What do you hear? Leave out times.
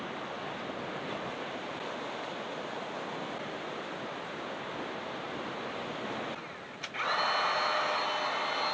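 Steady rushing noise.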